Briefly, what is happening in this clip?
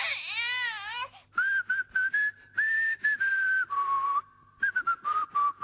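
Whistling of a slow, wandering tune: long held notes with small wavers, in several phrases broken by short pauses.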